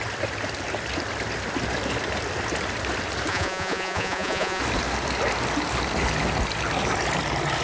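Running water: a steady, even rushing flow with a few faint ticks in it.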